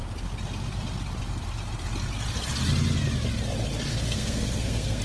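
Engine of a lifted Ford pickup monster truck replica running as it drives on gravel, revving up about two and a half seconds in.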